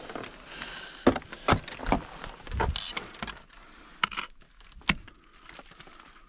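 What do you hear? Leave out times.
Irregular clinks and knocks of metal climbing gear being handled, with carabiners and hardware jangling against each other.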